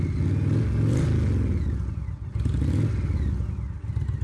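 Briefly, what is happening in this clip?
2015 Indian Roadmaster's Thunder Stroke 111 V-twin running through a custom exhaust: it idles steadily.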